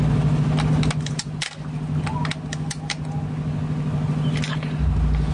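A steady mechanical hum with a low rumble, like a running engine, with a run of short sharp clicks between about a half and two and a half seconds in.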